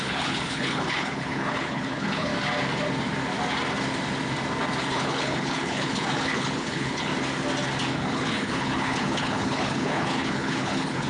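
Gypsum powder plant machinery running: a steady mechanical drone with constant irregular crackling and knocks, as of gypsum rock being crushed and ground.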